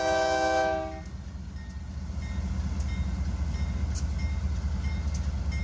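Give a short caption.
Ferromex GE AC4400CW diesel locomotives passing a crossing.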